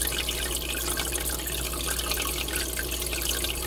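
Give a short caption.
Aquarium water circulating: a steady trickling and bubbling of moving water, with a low steady hum underneath.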